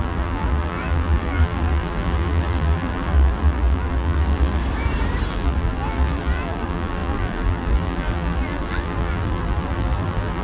Ambiance in front of the library.